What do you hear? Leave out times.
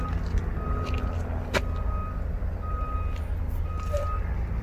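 A vehicle's reversing alarm beeps at a steady single pitch over the low rumble of its running engine, with a few scattered knocks.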